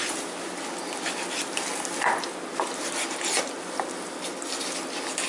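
A few small sharp clicks over faint room tone, the loudest about two seconds in, then three softer ones: a knife knocking on bone and on the wooden table while a raw turkey is boned out.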